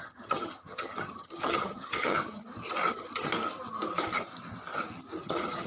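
Steel spoon scraping and clicking against the sides and bottom of a pressure cooker as a thick mutton masala is stirred, with a short high whine coming and going.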